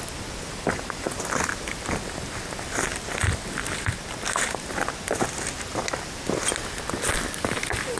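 Scattered knocks and thuds of rocks being picked up and set down around a small campfire to build a stone fire-pit ring, about ten at irregular intervals, the loudest a little after the middle and near the end.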